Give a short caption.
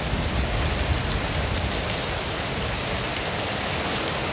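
Heavy rain falling steadily.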